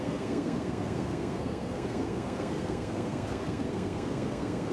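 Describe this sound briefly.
Steady running drone of a new KONE TransitMaster escalator, heard while riding it down, with a faint steady hum.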